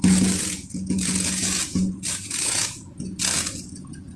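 A sliding window and its mesh insect screen being handled: a series of about five scraping, rustling strokes, each under a second, with short pauses between.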